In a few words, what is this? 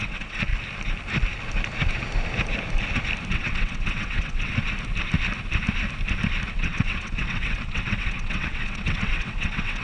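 camera handling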